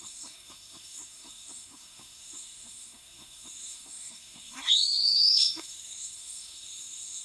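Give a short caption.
Male silver pheasant calling.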